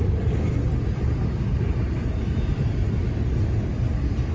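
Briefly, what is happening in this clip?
Double-stack intermodal container well cars of a freight train rolling steadily past: a continuous low rumble of steel wheels on rail.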